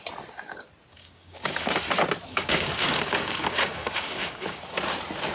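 Brown paper bag crinkling and rustling as it is handled, with a thick run of sharp crackles starting about one and a half seconds in.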